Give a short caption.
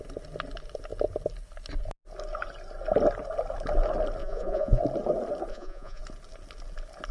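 Muffled underwater sound picked up by a submerged camera: a steady hum with scattered knocks and several louder gurgling swells of water and bubbles.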